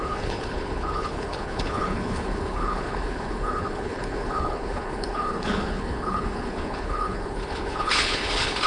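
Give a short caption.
Operating-room patient monitor giving its pulse beep.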